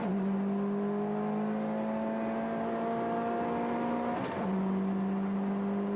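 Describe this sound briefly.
Subaru WRX STI's turbo-swapped 2.0-litre flat-four under hard acceleration, heard from inside the cabin.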